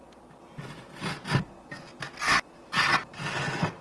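Putty knife scraping across a wall as it spreads patching compound over a patched hole: a run of about six quick scraping strokes starting about half a second in.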